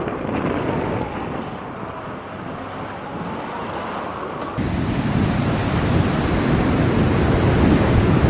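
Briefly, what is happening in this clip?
Storm waves breaking and rough sea churning, with gusty wind buffeting the microphone.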